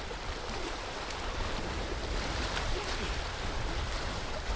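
Lake water lapping and splashing against a rock shoreline in a steady wash, with a low rumble of wind on the microphone.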